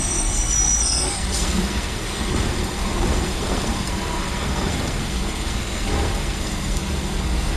Soundscapes > Urban
Garbage Truck in the Rain
The stereo sound of a garbage truck making its way down the street that takes place every other Thursday at 11:30am here in the rainy PNW. Captured on Zoom F3 with SO.1 omni mics outside of my kitchen window onto the alley.